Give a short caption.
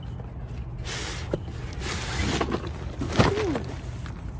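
Cardboard rustling and scraping as a box sleeve is pulled off a bagged pop-up tent.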